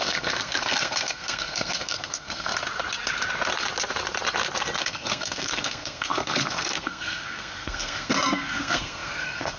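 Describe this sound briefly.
Kitchen utensils on a wooden cutting board and an enamel camp plate: a knife tapping and scraping on the board, and the plate and cutlery clinking while a sandwich is cut and plated.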